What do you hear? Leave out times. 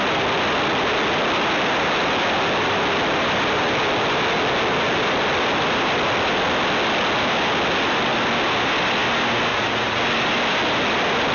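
Radio-controlled Tiger Moth model plane's motor, propeller and rushing air, picked up by a small camera mounted on the plane in flight. The sound is a loud, unbroken hiss with a faint motor tone drifting slightly up and down beneath it.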